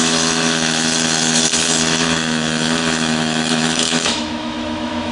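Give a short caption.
Lincoln Power MIG 360MP pulsed MIG arc welding a T joint in 3/16-inch steel with .045 wire and 90/10 argon-CO2 gas.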